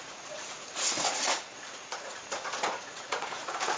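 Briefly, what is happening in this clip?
Handling noises from the packing: a polystyrene packing tray and plastic wrapping rustling and scraping as a boxed toy RC helicopter is lifted out. They come as a few short rustles.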